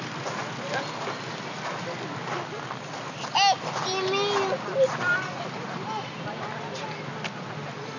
Lithuania - Playground near the Lagoon
Recordist: Liviu Ispas
Description: Near the lagoon besides a kids playground. Children playing, people taking, water sounds, birds and bikes passing by. Recorded with ZOOM H2N Handy Recorder.